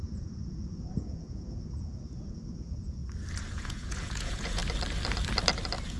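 A spinning reel retrieving line as a lure is reeled up through the water to the boat. About three seconds in, a hissing, crackly splashing starts and grows louder, over a steady low rumble and a high hum.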